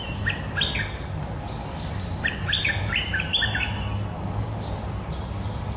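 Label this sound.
bulbul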